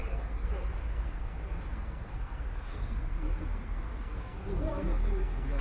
Penglai Park, Shanghai - in the park
Playing cards, Bells from schools, Binaural recording, Zoom H6+ Soundman OKM II
Huangpu, Shanghai, China, 27 November 2013